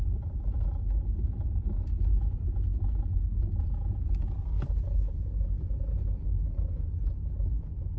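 Car driving on an unpaved gravel road, heard from inside the cabin: a steady low rumble of tyres and road noise, with a few faint ticks.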